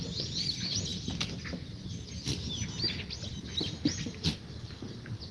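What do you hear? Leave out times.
Korean black goats bleating a few times, with songbirds chirping steadily throughout.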